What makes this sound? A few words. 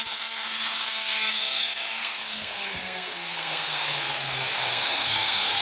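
circular saw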